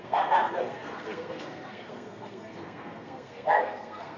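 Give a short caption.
A dog barking.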